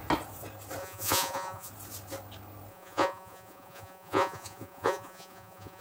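A few soft, separate knocks, five in about six seconds, from a kitchen utensil against a mixing bowl as sponge batter is emptied out onto a baking tray.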